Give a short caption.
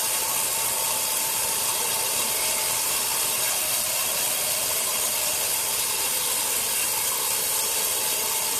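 Horizontal band sawmill cutting lengthwise through a large timber log: the running blade in the wood gives a steady, high hiss.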